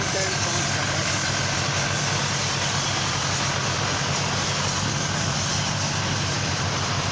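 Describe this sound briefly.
Steady running of heavy machinery, a constant low hum with mechanical noise over it and no change in pace.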